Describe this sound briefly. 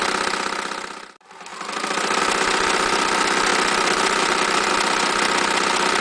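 Frister Rossmann Cub 4 electric sewing machine running steadily, its motor and needle mechanism stitching through fabric.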